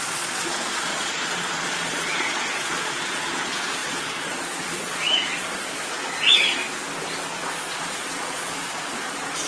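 Steady rushing hiss of running water, with two short bird chirps about five and a half and six and a half seconds in.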